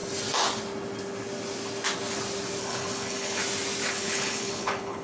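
Charcoal sticks and arms sweeping over a large sheet of paper on the floor: a dry scraping hiss, with a sharp knock about half a second in and two lighter knocks later.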